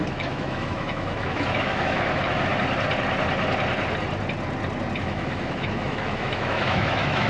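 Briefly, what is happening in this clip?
Tractor-trailer diesel engine running, heard from inside the cab as the truck moves slowly, its level swelling and easing with the throttle.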